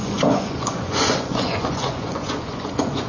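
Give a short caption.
Chopsticks clicking lightly against ceramic bowls and a plate while a man eats, a few scattered ticks.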